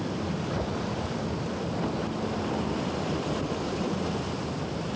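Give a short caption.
Motorboat engine running at speed with a steady drone, over wind buffeting the microphone and the rush of waves and spray.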